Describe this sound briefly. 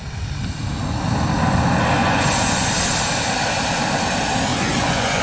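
Oxy-acetylene brazing torch burning.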